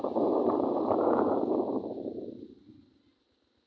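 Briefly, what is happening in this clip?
Motorbike riding noise, engine and wind rushing over the microphone, loud and steady.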